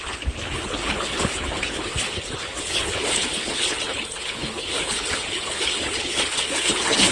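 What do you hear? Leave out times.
Canal water flowing and trickling steadily over stones.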